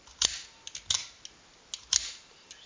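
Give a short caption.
Handling of a pouch and an out-the-front automatic knife: rustling and scraping, broken by a series of sharp clicks and snaps as the spring-driven blade is fired out and pulled back.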